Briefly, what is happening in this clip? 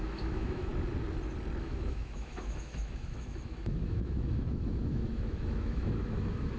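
Wind and rumble on the microphone of a mountain bike riding down a trail, a loud steady noise with a couple of brief high squeaks.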